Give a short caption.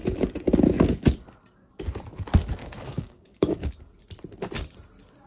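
Cardboard mattress box being opened by hand.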